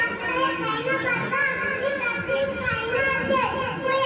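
A boy speaking through a microphone and loudspeaker in long, continuous declaimed phrases, as in a formal speech.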